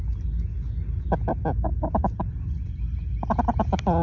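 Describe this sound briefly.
Chickens (a young rooster and his hens) clucking while foraging.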